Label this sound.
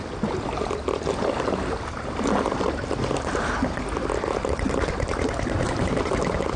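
sea waves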